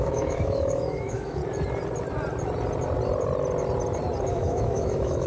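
Buzzing drone of kite hummers (sendaren) on large flying kites: a wavering tone that swells and fades with the wind. Low wind rumble runs underneath.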